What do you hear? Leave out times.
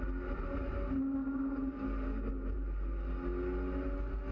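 Mitsubishi Lancer Evolution X race car's turbocharged four-cylinder engine heard from inside the stripped cabin at full track pace. Its pitch rises in several long sweeps as it accelerates through the gears, dropping back at each shift or lift.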